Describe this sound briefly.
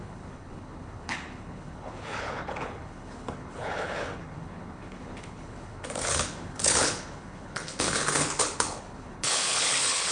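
Plastic-rimmed cylindrical air-purifier filters being handled, with scattered knocks and rustles.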